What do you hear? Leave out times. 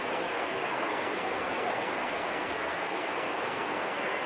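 Rushing stream water.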